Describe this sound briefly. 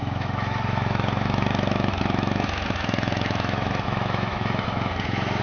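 Small engine of a riding lawn mower built into a drag racer, running steadily and growing louder as the mower drives closer.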